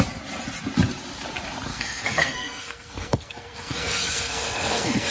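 Rustling handling noise from a hand-held camera being moved, with a few sharp knocks: two about a second apart at the start and one around three seconds in.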